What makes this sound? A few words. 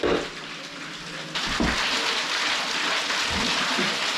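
rain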